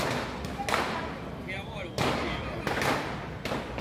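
About five loud, sharp firecracker bangs at uneven spacing, each with a short echo, amid crowd voices.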